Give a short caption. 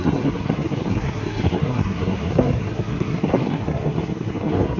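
Steady road rumble of a moving vehicle, heard from on board, with wind buffeting the microphone in frequent irregular crackles.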